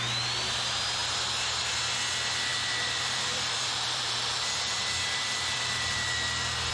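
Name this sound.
circular saw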